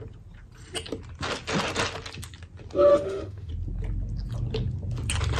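Sipping peach lemonade through a straw from a paper cup: slurping in two stretches, about half a second in and again near the end, with a brief hummed 'mm' about two and a half seconds in.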